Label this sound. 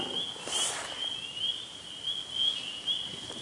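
animal chorus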